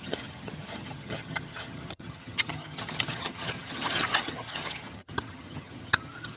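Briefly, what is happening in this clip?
A knife clicking and scraping as it peels and cuts a small green fruit.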